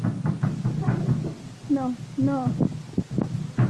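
Light, irregular knocks from a toddler's feet stamping on a glass tabletop as she dances, about three or four a second, with two short, slightly falling vocal sounds from the child in the middle.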